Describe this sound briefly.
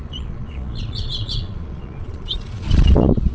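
House finches giving short, scattered chirping calls.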